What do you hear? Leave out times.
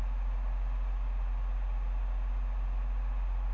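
Car heard from inside the cabin while stopped in traffic: a loud, steady low rumble from the idling engine.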